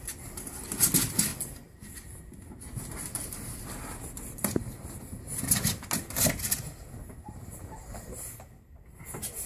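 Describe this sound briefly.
Pug puppies scrabbling and shuffling about in a plastic kiddie pool lined with towels: irregular scratching and clicking of small claws on the plastic, with cloth rustling and the odd soft bump.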